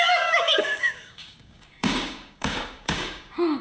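Laughter, then three hammer blows about half a second apart on walnuts sitting in a cardboard egg carton, cracking the shells.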